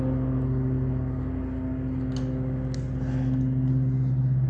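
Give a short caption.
Steady drone of a small engine on lawn-care equipment, running at a constant speed.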